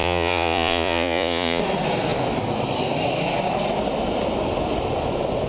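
Jet airliner on final approach passing low overhead: a loud, steady rumble of jet engine noise.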